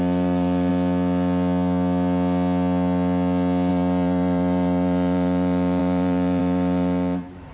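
The Norwegian Gem's ship's horn sounding one long, deep, steady blast with many overtones, stopping sharply about seven seconds in.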